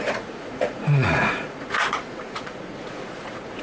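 Small clicks and taps of things being handled at close range. A short, falling murmur of voice comes about a second in and a sharper click at about two seconds.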